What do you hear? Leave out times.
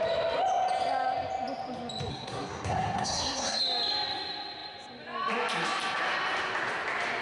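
Basketball dribbled and bouncing on a hardwood court in a large sports hall, in short repeated strikes, with voices in the hall throughout.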